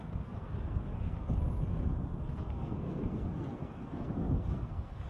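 Wind buffeting the camera microphone while it moves, a steady low rumble with hiss.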